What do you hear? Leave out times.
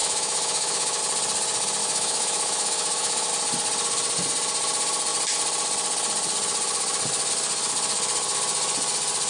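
Weeden 902 toy steam engine running steadily: its oscillating cylinder exhausts in a fast, even chuffing with a strong steam hiss.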